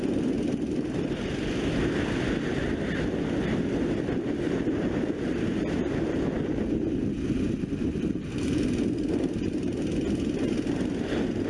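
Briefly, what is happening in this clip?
A 9 hp go-kart engine running hard, heard from on board the kart. Its note swells and eases several times as the driver accelerates down the straights and lifts for the corners.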